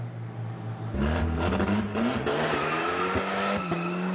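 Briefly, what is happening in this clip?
Volvo 940 engine revving, its pitch rising and falling over and over as the car drifts sideways on a snowy road with its rear wheels spinning.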